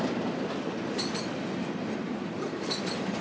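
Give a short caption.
BNSF freight train cars rolling past, wheels clicking irregularly over rail joints above a steady rumble.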